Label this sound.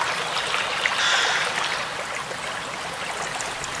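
river water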